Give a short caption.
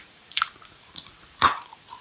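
A person chewing something crunchy with the mouth closed.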